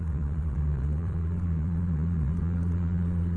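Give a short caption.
Car engine and road noise heard from inside the cabin: a steady low drone whose pitch creeps up slowly.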